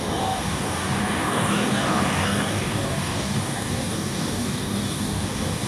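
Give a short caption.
Steady rumble of distant vehicle noise that fades slowly.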